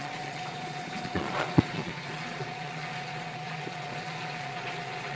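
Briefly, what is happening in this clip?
Small electric transfer pump switched on and running steadily with a low hum, moving mead from the large tank through a filter and up a tube into a raised bucket.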